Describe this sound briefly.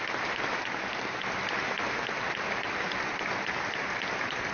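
Large arena audience applauding, slowly dying down.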